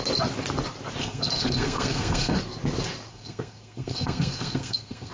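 A beagle and a dachshund play-fighting on a leather sofa: short dog whimpers and breathing sounds among scuffling, with one sharp click about two seconds in and a quieter spell a little after.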